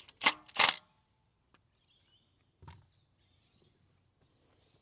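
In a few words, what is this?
impact wrench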